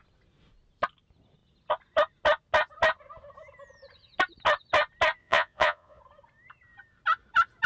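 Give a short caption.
Gould's wild turkey toms gobbling.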